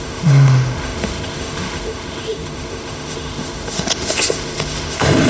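Monkey splashing and thrashing in shallow pond water, starting with a sharp smack about five seconds in and running loudly to the end. Earlier there is a brief low hum about half a second in and a few sharp ticks shortly before the splashing.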